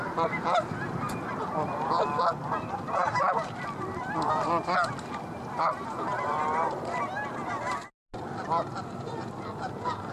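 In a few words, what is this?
goose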